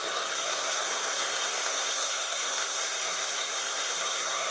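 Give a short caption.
Handheld hair dryer running steadily: a constant rush of blown air from its fan.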